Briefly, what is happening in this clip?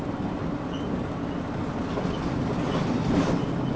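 Mitsubishi Fuso Aero Midi (KK-MK27HM) mid-size city bus driving between stops, heard from inside the cabin: a steady diesel engine and road noise.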